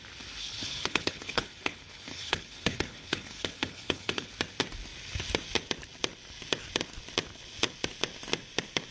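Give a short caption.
Fireworks display.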